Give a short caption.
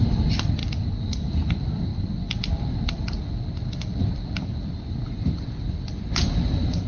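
Scattered light clicks and knocks.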